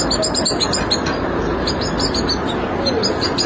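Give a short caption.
European goldfinches twittering faintly.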